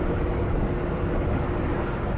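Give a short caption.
Intercity bus running at highway cruising speed, about 110 km/h, heard from inside the cabin: a steady drone of engine, tyre and wind noise with a constant hum.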